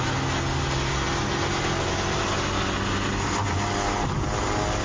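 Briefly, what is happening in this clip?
Motor vehicle engine running steadily while driving, over a dense rush of road and wind noise.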